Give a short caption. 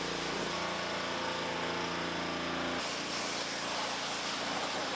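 Pressure washer running, its water jet spraying a car's wheels and lower body: a steady hiss of spray over the hum of the pump.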